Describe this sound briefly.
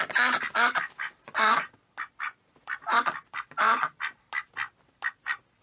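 Duck quacking: a long series of short, rapid quacks in quick runs.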